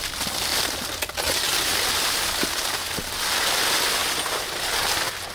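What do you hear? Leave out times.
Fabric of a shower-cube tent rustling and crinkling as it is pulled down and spread open, with a few light clicks.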